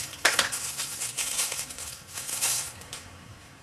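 Cardboard bearing box being opened by hand, with packaging crinkling and tearing in irregular rustles as the bearing race is taken out; it stops about three seconds in.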